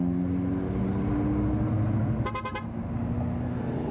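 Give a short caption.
Several sports cars accelerating hard away one after another, engines revving up through the gears, the pitch climbing and dropping back at each shift.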